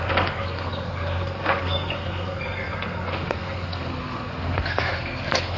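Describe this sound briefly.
Outdoor yard ambience with scattered short bird chirps and light footsteps.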